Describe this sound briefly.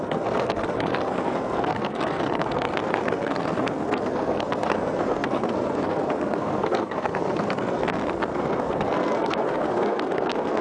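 Wind buffeting the microphone in a steady, loud rush, blended with the sea along the hull of a cargo ship under way.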